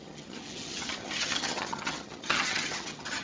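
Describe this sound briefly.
Marker scratching across a paper strip in repeated short strokes as it is coloured in, with the paper rubbing under the hand.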